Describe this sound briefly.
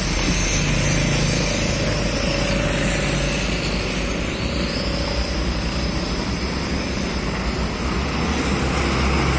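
Heavy diesel trucks and motorcycles passing on a busy road: a steady low engine drone.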